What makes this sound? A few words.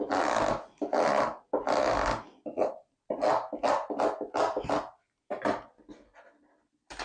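scraper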